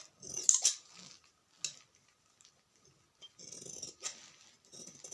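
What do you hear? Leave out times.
Long steel tailoring scissors cutting through thin cloth in a series of separate snips, with the cloth rustling between them.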